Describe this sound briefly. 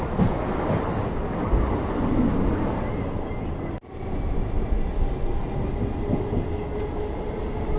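Indian Railways EMU local train at speed, heard from the open doorway.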